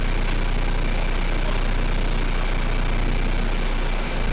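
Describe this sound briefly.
Inside a Volvo B12BLEA bus: the rear-mounted Volvo DH12E turbocharged six-cylinder diesel runs with a steady low hum through the Voith automatic gearbox, while the Volgren body's panels and fittings rattle, described as horrendous.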